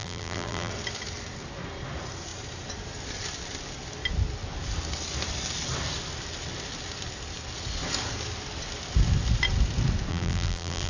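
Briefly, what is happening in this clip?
Oil marinade sizzling on yellow squash on a hot grill as more is brushed on, a steady hiss with light crackle.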